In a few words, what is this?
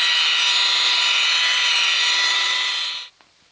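rotary polisher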